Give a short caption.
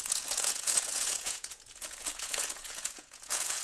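Clear plastic bags of diamond-painting drills crinkling as they are handled and packed away, with a couple of brief pauses.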